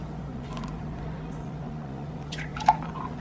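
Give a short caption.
Oat milk pouring from a glass measuring jug into drinking glasses.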